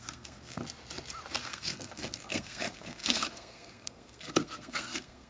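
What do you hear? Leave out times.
A knife cutting through a bone-in beef rib roast on a plastic cutting board: faint scraping and tearing of meat, with scattered soft clicks as the blade works along the bones.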